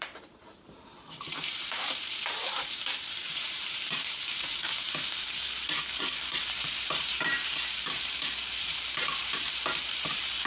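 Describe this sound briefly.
Food sizzling in hot oil in a stainless steel skillet, with metal tongs clicking and scraping against the pan as it is stirred.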